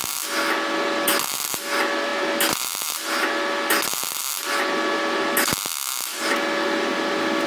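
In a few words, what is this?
welder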